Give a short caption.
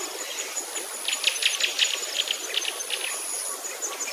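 Outdoor birdsong.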